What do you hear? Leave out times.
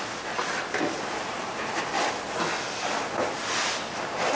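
Putty knife wrapped in a rag scraping and prying along the bottom edge of a plastic car door trim panel, with scattered light clicks and knocks.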